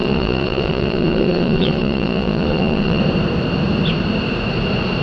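A steady high-pitched insect buzz with a short chirp repeating about every two seconds, over the low rumble of the RC-135W's jet engines in the distance.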